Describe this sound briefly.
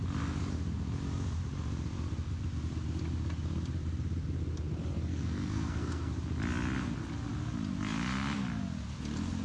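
Off-road trail motorcycle engine running and revving, its pitch rising and falling again and again as it works over rough ground, with a few brief clattering noises.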